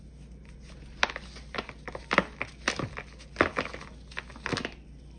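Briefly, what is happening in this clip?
Gloved hands crushing and crumbling clumps of dried Ajax, Pine-Sol and Palmolive paste into powder in a plastic tub.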